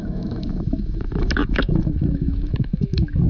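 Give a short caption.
Water sound heard through an underwater camera.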